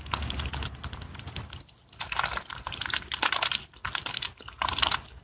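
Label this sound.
duck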